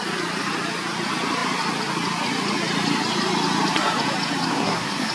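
Steady outdoor background noise, with a faint, fast high-pitched pulsing that sets in about one and a half seconds in.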